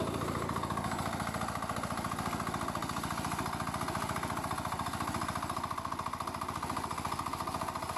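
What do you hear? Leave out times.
Kuliglig hand tractor's single-cylinder diesel engine running steadily with a fast, even chugging while it works a muddy rice paddy.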